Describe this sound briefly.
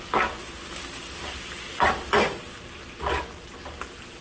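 A metal spoon stirring kimchi and bell peppers in a frying pan.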